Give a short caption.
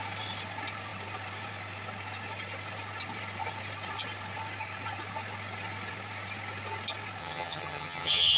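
Wood lathe running with a steady low hum as the wooden goblet spins.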